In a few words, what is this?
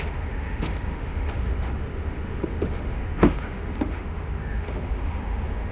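tailgate latch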